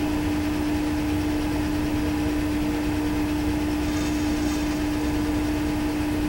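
Metal lathe running, its spindle and motor giving a steady hum with one strong tone, while the tool turns an aluminium silencer part. A brief higher hiss rises about four seconds in.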